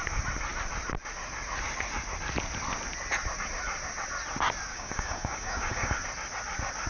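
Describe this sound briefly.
A dog panting softly.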